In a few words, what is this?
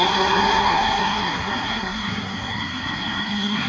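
car engine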